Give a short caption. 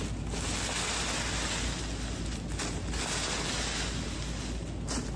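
Plastic fan rake swishing and scraping through fallen leaves and broken twigs in repeated strokes, with a few sharp clicks.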